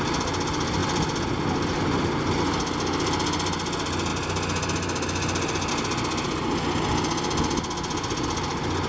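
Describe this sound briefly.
Power rice thresher running steadily, its single-cylinder Kubota RD 65 diesel engine turning the threshing drum while rice stalks are fed in and threshed.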